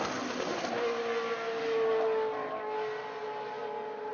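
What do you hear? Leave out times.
Ford Cosworth DFV V8 of a 1980 Ligier JS11 Formula 1 car running past at speed.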